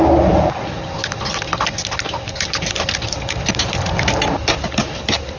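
A fork beating an egg into ricotta and flour on a worktop, its metal tines making quick, irregular clicks and taps against the surface for several seconds. The clicks start a little over half a second in, after a brief soft sound as the egg slides out of a glass bowl, and stop near the end.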